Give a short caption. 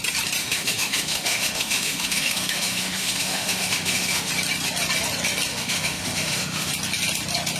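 An engine running steadily at idle, a low hum under a dense, high-pitched hiss of rapid ticking.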